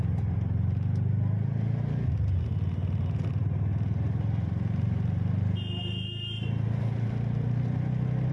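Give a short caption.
Auto rickshaw engine running steadily underneath the ride, its level rising and falling a little with the throttle.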